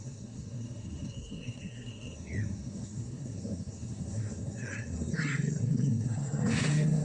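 Wild animal calls around a pond, a few short cries in quick succession about five seconds in, over a low rumble that swells into a steady low hum. Just before the end, a single sharp swish as a fishing rod is cast.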